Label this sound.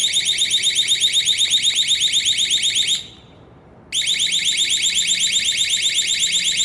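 alarm siren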